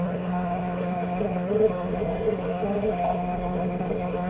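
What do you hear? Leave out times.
Xtool KNC91 CNC key cutting machine milling a Suzuki key blade: a steady motor hum with a higher whine that comes and goes several times as the cutter works along the blade.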